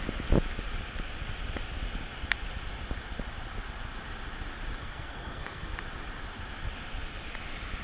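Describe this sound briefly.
Small mountain stream running strongly over low rock cascades: a steady rush of water. Wind rumbles on the microphone, with a few knocks.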